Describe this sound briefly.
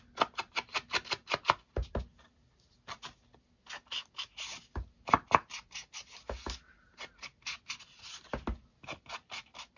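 Mini foam ink blending tool dabbing ink onto a card bookmark's edges.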